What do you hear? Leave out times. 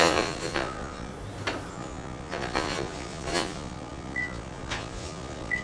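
Ceramic plates and bread being handled on a kitchen counter: a series of light knocks and rustles as plates are set down and salad leaves laid on sandwiches.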